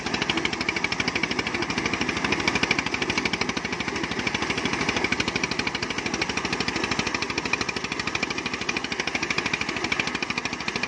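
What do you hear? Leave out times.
Mobile corn sheller running: its engine and threshing drum make a loud, steady, rapid rattling clatter as shelled corn kernels pour out of the chute.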